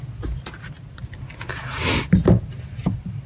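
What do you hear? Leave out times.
Light clicks and taps from handling a clear Stamp-A-Majig stamp-positioning tool and cardstock on a craft table.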